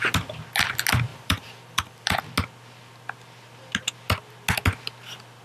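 Typing on a computer keyboard: a run of irregular key clicks, with a pause of about a second midway.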